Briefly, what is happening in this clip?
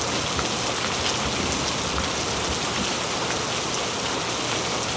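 Steady rain falling.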